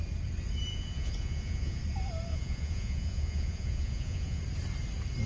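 Outdoor ambience: a steady high insect drone over a low, even rumble, with one faint short wavering squeak about one and a half seconds in and a couple of faint clicks.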